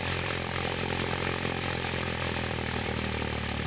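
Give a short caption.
Cessna light airplane's piston engine and propeller, just started, running at a steady idle.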